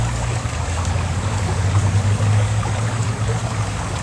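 Steady rush of flowing river water, with a steady low hum underneath.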